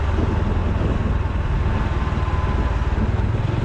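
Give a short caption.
Honda Super Cub C125's single-cylinder engine running under way, with wind and road noise.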